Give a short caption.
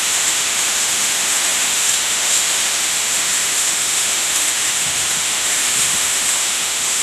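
Heavy rain pouring steadily on foliage, with a few sharp ticks of drops close by.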